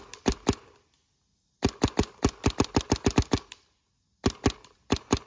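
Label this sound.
paintball gun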